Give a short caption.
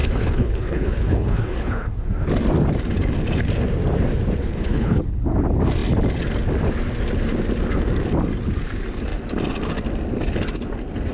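Mountain bike descending a dirt trail: knobby tyres rolling over dirt and loose gravel, with frequent small clatters from the bike, under a steady rush of wind on the microphone.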